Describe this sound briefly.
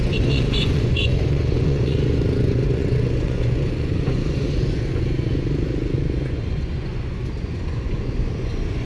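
Street traffic dominated by motorbikes and scooters, their small engines running steadily together with passing cars. Short horn beeps come and go.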